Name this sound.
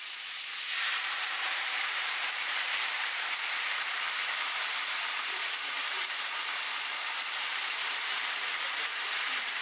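frying food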